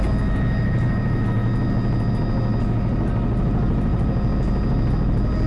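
Helicopter engine and rotor noise in flight, heard from inside the cabin: a loud, steady low rumble with a constant high whine above it.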